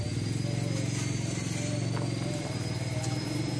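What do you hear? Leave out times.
An engine or motor running steadily, loud and low-pitched with a rapid, even pulse.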